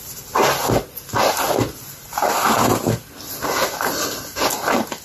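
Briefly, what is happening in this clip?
Long hair being brushed and handled close to the microphone.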